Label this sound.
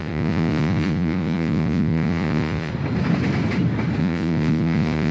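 passenger train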